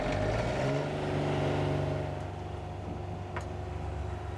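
The boat's engine, just started, runs up in pitch over the first couple of seconds and then settles into a steady idle, brought on after the batteries ran so low that the boat's power cut out. One sharp click about three and a half seconds in.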